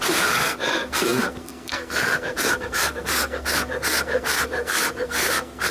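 A person blowing in a long series of short puffs on hot food to cool it, the puffs coming about three a second and stopping about five and a half seconds in.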